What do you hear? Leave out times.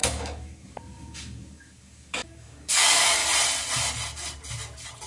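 Water poured from a plastic bottle into a stainless steel saucepan on a gas stove.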